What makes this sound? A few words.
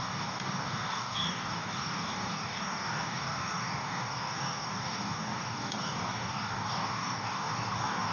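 golf club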